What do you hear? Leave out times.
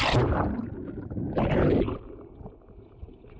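Kayak paddle strokes splashing through river water.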